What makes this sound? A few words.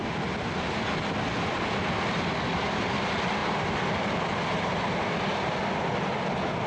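freight train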